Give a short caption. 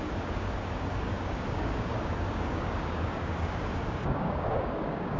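Steady road traffic noise, a continuous rumble and hiss from vehicles crossing the bridge overhead.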